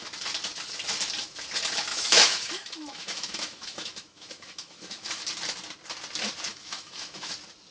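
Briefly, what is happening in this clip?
Plastic instant-ramen packets crinkling and tearing as they are handled and opened, in irregular spells of rustling with brief pauses.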